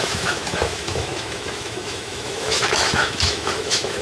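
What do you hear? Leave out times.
Puppies and a dog playing with a rope toy on a wooden floor: scattered clicks and taps of claws and the toy.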